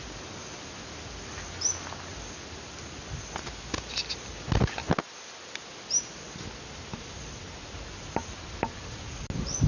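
Rice-field ambience: a steady high insect drone with a few short bird chirps, broken by sharp knocks or clicks, the loudest two in quick succession about halfway through.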